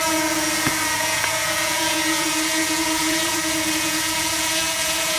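Quadcopter drone flying overhead, its propellers giving a steady hum that holds one pitch, with two short clicks, one about half a second in and one near the end.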